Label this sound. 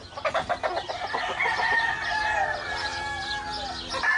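rooster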